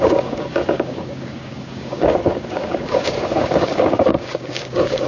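Handling noise from a camera being set up on a bale: irregular rustling, scraping and knocks in three spells.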